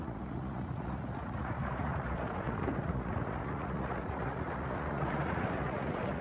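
Wind buffeting the microphone of a moving bike, a steady loud rumble with hiss over it and no breaks.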